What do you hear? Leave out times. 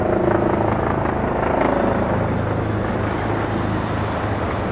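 Street traffic.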